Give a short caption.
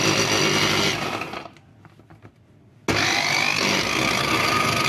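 Electric mini chopper mincing peeled garlic cloves.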